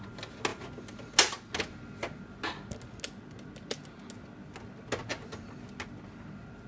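Irregular clicks and knocks of plastic and sheet metal as a disk drive is unlatched and lifted out of a Dell Dimension C521 desktop case. The sharpest knock comes about a second in.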